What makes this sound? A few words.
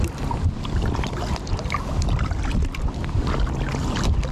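goose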